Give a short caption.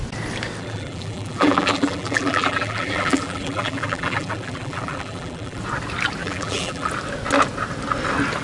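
Shallow water sloshing and trickling around feet wading in a rock pool.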